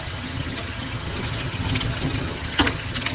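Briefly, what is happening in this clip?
Oil sizzling in a frying pan as ingredients are sautéed, with a spatula knocking and scraping against the pan now and then.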